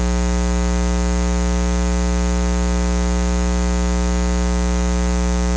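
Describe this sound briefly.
Steady electrical mains hum with a ladder of overtones and a faint hiss, unchanging throughout.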